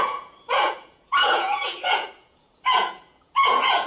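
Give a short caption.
Giant panda calling.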